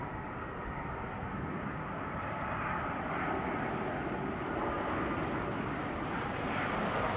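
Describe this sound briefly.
Airbus A330-200 twin-engine jet airliner on landing approach flying past low.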